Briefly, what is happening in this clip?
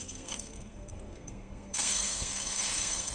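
Egg-dipped bread frying on a hot tawa.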